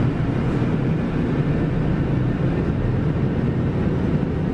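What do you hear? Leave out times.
Inside a Kyoto city bus: its engine running and road noise, a steady drone as the bus drives along.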